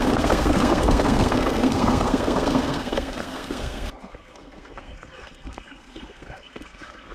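Mountain bike rolling fast over a loose rocky trail: dense crunching of tyres on rock and rattling of the bike. About four seconds in, the sound cuts off abruptly and gives way to much quieter rolling on a smooth dirt trail with a few light ticks.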